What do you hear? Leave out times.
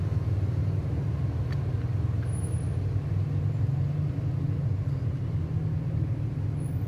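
Steady low rumble of outdoor background noise.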